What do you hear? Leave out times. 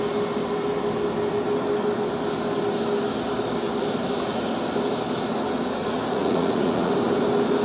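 Jet airliner engines running at taxi, a C919 with CFM LEAP-1C turbofans: a steady rushing noise with a held whine.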